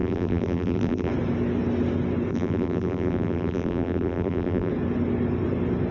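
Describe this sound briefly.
Steady drone of a ship's onboard machinery heard on deck: a constant hum with two unchanging tones over a noisy wash, with no change in level.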